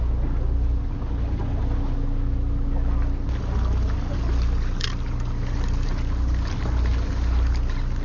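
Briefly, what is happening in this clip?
Fishing boat's engine running steadily, a deep pulsing hum with a steady tone above it, under wind and water noise.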